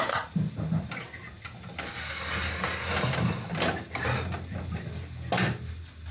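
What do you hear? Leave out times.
Wooden spoon scraping and knocking against a metal pot and a plastic bowl while stiff ugali is scooped out and shaped, with a few sharp knocks.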